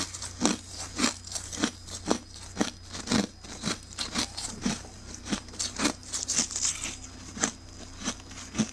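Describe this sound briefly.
Powdery freezer frost and refrozen ice being crunched up close.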